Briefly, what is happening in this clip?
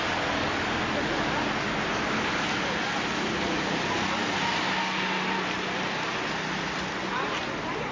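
Street traffic: car engines running and passing at the curb.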